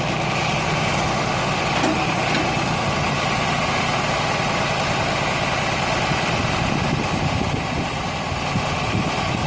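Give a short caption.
John Deere 4020's 6.6-litre six-cylinder diesel engine running steadily.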